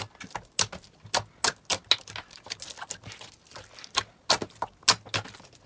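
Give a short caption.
Hands kneading and pressing slime.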